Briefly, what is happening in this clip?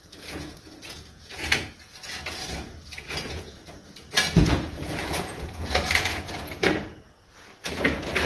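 Clinks, scrapes and rattles of loose copper armature windings being pulled free and handled.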